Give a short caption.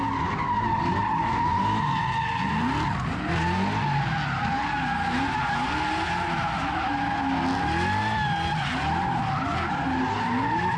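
A car doing a burnout: the tyres squeal in a steady high howl while the engine is revved up and down again and again.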